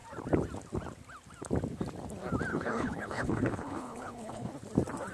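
A flock of Canada geese calling, a loose chatter of short honks that thickens into a quick run of calls about two and a half seconds in.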